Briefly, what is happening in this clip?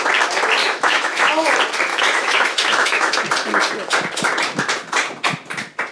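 Audience applauding.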